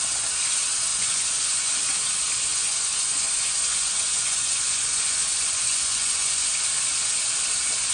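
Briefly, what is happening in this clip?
Bathroom sink tap running in a steady stream into the basin.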